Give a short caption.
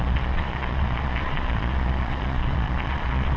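Wind rushing over the microphone of a camera on a moving bicycle: a loud, steady, deep rumble, with the tyres rolling on the path beneath and a few faint clicks.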